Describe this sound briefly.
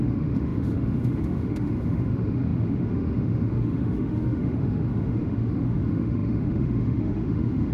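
Steady drone of a Boeing 737-800's CFM56 jet engines heard inside the passenger cabin, a low, even rumble with a faint constant hum that does not change.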